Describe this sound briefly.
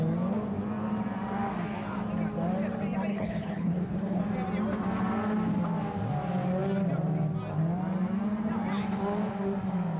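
Several autocross cars racing on a dirt track, engines revving up and falling back as the drivers throttle and lift through the corners.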